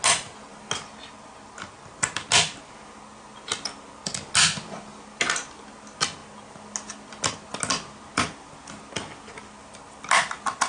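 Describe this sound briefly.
K'nex plastic rods and connectors clicking as they are snapped together and handled on a wooden table: irregular sharp clicks, some much louder than others.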